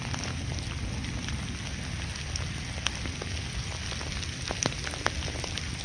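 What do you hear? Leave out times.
Light rain falling: a faint steady hiss with scattered ticks of single drops, over a low steady rumble.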